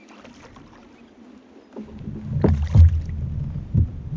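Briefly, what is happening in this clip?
Handling noise on a plastic sit-on-top fishing kayak.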